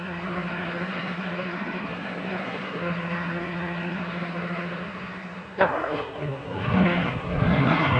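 Fire engine's motor running steadily. About five and a half seconds in it turns suddenly louder and rougher.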